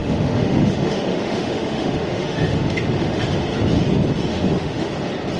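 Freight train's empty container flat wagons rolling past, steel wheels rumbling on the rails. The sound eases a little near the end as the last wagons go by.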